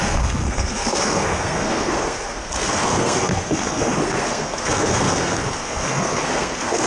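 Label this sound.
kayak paddling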